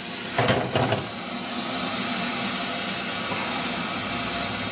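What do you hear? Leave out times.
Ethos 1600 microwave digestion labstation's fans blowing air steadily, with the unit's continuous high-pitched beep sounding over the fan noise.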